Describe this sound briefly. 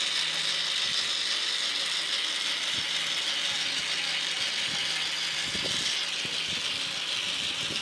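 Small electric motor driving a homemade plastic model engine: a steady, fast ratcheting clatter from the turning crankshaft, gears and pistons, with a few louder clicks along the way.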